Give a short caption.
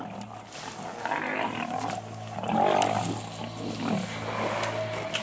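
Two male lions fighting, snarling and growling in several irregular bursts.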